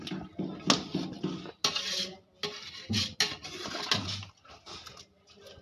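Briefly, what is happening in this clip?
Metal ladle stirring chicken curry in a large metal pot, scraping and knocking irregularly against the pot's sides and bottom.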